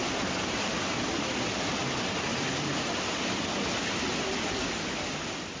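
Steady rush of falling water from a mountain waterfall, fading out near the end.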